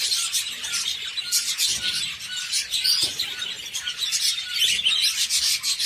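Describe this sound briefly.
A flock of budgerigars chattering: a dense, unbroken stream of rapid chirps and warbles from many birds at once.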